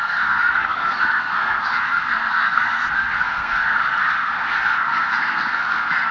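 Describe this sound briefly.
A large flock of snow geese calling: a dense, continuous clamour of many overlapping honks.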